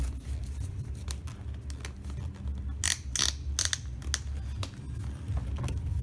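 Scattered clicks and short scrapes from an inline skate's strap and buckle being handled, over a low rumble of handling noise.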